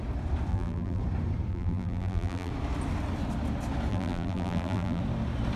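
Wind buffeting a phone microphone, a steady low rumble, with a faint steady hum coming in about halfway through.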